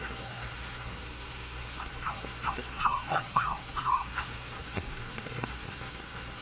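Puppy whimpering: a run of about eight short, high whines packed into two or three seconds, the crying of a homesick young dog.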